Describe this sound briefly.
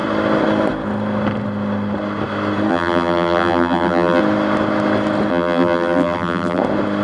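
Exhaust note of a 2007 Volkswagen GTI's turbocharged 2.0T FSI four-cylinder through a Billy Boat Stealth 3-inch turbo-back exhaust, heard at the tailpipes under moderately hard acceleration.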